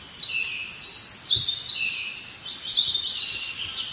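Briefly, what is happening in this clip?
Small birds chirping and trilling, many high calls overlapping almost without a break.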